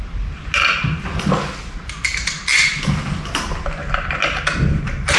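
Irregular light clicks and taps of metal parts being handled on an engine timing cover as the gasket is lined up and bolts are fitted by hand.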